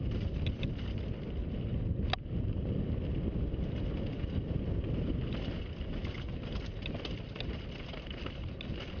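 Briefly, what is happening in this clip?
Wind buffeting the microphone and the rumble of a downhill mountain bike's tyres on a dirt trail at speed, with occasional sharp clicks and knocks.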